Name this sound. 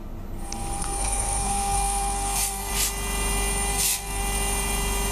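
CNC mill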